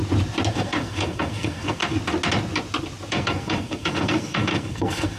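Screws being turned out of a dryer's sheet-metal lint trap duct: a run of faint, quick, irregular small clicks and ticks, several a second.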